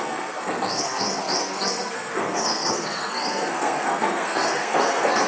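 A bird calling: two runs of quick rising chirps, about four notes each, with a few wavering, falling notes between them, over a steady background hiss.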